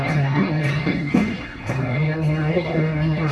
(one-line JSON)
{"title": "Taipei City Hakka Cultural Park - walk in the Park", "date": "2013-10-20 15:30:00", "description": "Hakka Culture Festival, Binaural recordings, Sony PCM D50 + Soundman OKM II", "latitude": "25.02", "longitude": "121.52", "altitude": "12", "timezone": "Asia/Taipei"}